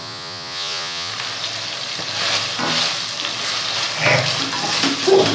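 Turkey fry sizzling in oil in a steel kadai as a wooden spatula stirs and scrapes it around the pan, with a louder scrape or knock about five seconds in. The gravy is frying down as its water boils off toward a dry roast.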